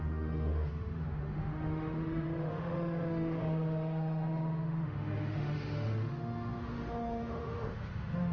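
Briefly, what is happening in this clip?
Cars racing round a circuit, their engines revving up and down over a rumble, with tyres squealing.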